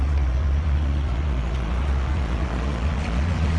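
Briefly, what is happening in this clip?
Parked Mister Softee ice cream truck running, a steady low hum with an even hiss over it.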